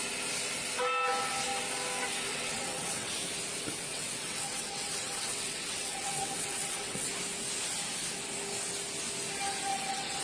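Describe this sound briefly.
SUDIAO D1-E door lock and hinge CNC machine running.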